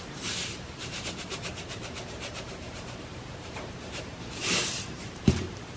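A white substance poured from a tub into a small ceramic bowl: faint ticking and rustling, a short hiss about four and a half seconds in, then a single sharp knock about five and a half seconds in.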